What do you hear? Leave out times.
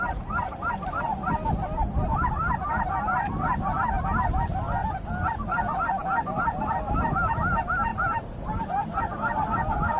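A large flock of Canada geese honking continuously as they come in to the decoys.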